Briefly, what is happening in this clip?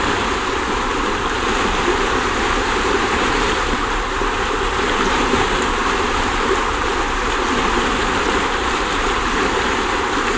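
Shallow river rushing over stones in a riffle, a steady, unbroken rush of flowing water.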